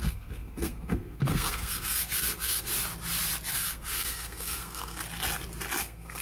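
Hands rubbing and smoothing freshly glued paper flat onto a folio cover: a run of short, hissing rub strokes. There is one sharp knock about a second in.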